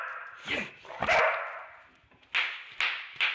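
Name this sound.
dog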